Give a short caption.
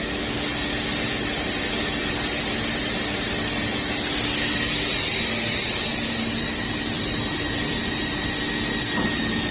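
Steady hum and hiss of an industrial optimizing cross-cut saw line running.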